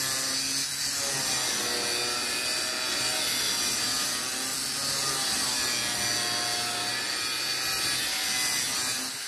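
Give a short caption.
Small angle grinder with a small cutting disc cutting a curved line through sheet steel.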